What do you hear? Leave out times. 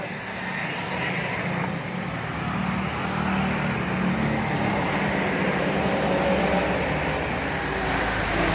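Road traffic close by: motorbike engines and a small box truck driving past, with engine and tyre noise.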